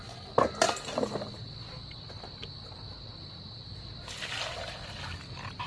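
Vegetables dropped into a steel bowl with a few knocks, then, about four seconds in, water poured over them from a plastic bowl, sloshing and splashing as the hands start washing them.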